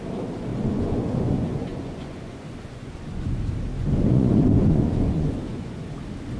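Rolling thunder: a low rumble that swells and fades three times, loudest about three and a half to four and a half seconds in.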